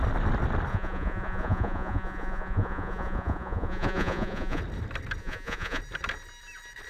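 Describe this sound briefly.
Airflow rushing over the onboard camera of a fibreglass model sailplane as it glides in to land.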